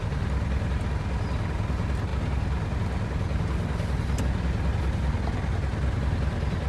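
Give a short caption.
Engine of a caged safari truck idling, a steady low rumble.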